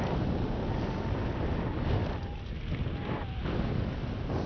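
Wind noise on the microphone of a camera carried on a moving bicycle, a steady loud buffeting with most of its weight low down.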